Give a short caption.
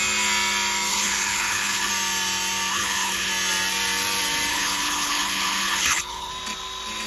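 DeWalt angle grinder running at full speed, its wheel grinding into a padlock shackle: a steady high whine over a harsh grinding hiss.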